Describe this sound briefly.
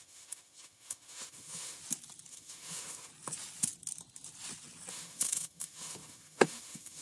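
Press-and-seal food wrap being handled as whipped body scrub is laid onto it: irregular crinkling and crackling, with scattered sharp clicks.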